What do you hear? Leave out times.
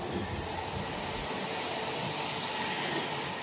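Go-karts running on an indoor track: a steady, noisy whir that echoes in the hall.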